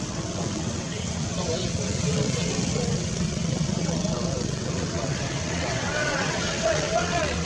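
Indistinct voices over a steady low hum, with a few short rising-and-falling calls late on, the loudest a little after six and a half seconds in.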